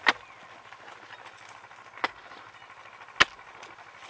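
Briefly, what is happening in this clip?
A hoe chopping into dry clay soil.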